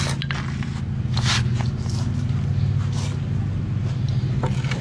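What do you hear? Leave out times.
A wooden board handled on a concrete seawall and over a plastic piling sleeve: scraping and light knocks.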